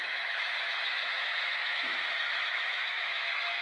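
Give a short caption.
A long string of model railroad coal hopper cars rolling past, with the steady rolling noise of their wheels on the track throughout.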